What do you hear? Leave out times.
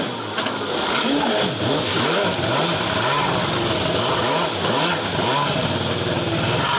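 Yamaha Superjet stand-up jet ski engine running and revving up and down, with water splashing against the hull.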